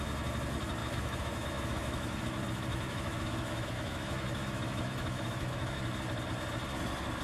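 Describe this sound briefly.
Partner 350S chainsaw's small two-stroke engine idling steadily while its idle-speed (T) screw is adjusted.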